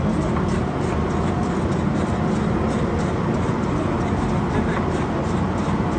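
Automatic spray-painting machine for cabinet doors running: a steady mechanical drone with a fast, regular ticking over it.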